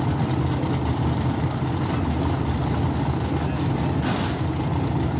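Drag-racing engines idling at the starting line, a steady, choppy low rumble. A short hissy burst comes about four seconds in.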